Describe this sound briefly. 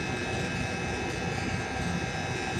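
Steady machine hum and hiss with several thin, high, steady whining tones, unchanging throughout.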